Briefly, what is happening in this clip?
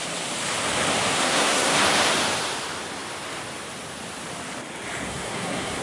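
Sea waves washing onto a sandy beach.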